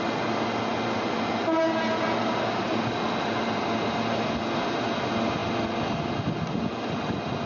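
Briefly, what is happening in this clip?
Queensland Rail electric multiple-unit train moving along the platform with a steady rumble of running gear.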